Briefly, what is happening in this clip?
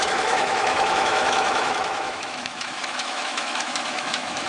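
Belt-driven lineshaft machinery running, powered by a 1930s Le Roi 3 HP power unit: flat belts turn pulleys and an antique centrifugal water pump, with a fast, steady mechanical clatter.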